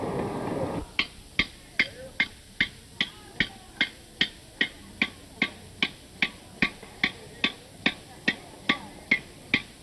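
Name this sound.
blacksmith hammering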